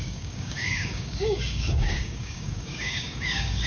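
A bird chirping: short repeated chirps, a couple early on and then a quicker run of about three a second near the end. A single dull thump about two seconds in is the loudest sound.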